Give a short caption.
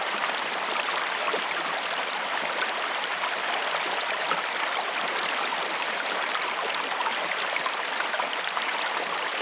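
Steady flowing water, like a gentle stream, with no change over the whole stretch.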